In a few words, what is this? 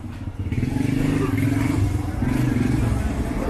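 traffic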